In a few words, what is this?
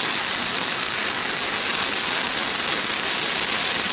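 firework fountain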